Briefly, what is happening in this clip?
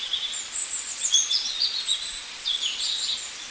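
Songbirds singing, a steady scatter of short high chirps and quick trills over a faint outdoor hiss.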